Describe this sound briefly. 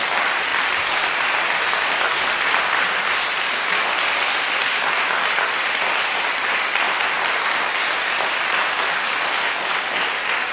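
Audience applauding steadily.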